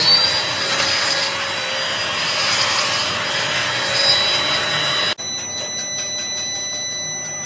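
Electric angle grinder spinning up to a steady high whine and grinding on a cast-iron brake drum casting. It stops abruptly about five seconds in, giving way to a quieter steady hum.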